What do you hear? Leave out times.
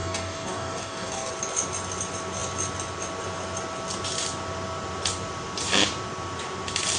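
Stick-welding arc on thin steel strip: a couple of short crackling arc strikes.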